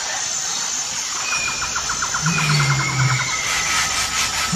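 Low, falling growl-moans of a big cat, one lasting about a second near the middle and another starting near the end. Under them run a rapid chattering call and thin whistles.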